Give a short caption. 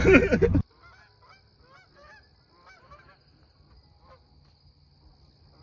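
A flock of Canada geese honking faintly in flight.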